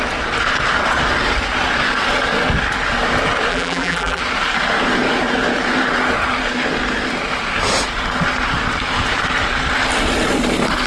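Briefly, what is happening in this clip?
Mountain bike riding down a dirt trail with loose rock: steady rushing noise of tyres and wind on the microphone, broken by frequent knocks and rattles as the bike goes over bumps.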